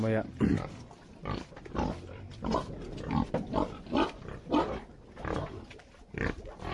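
Domestic pigs grunting in a string of short grunts.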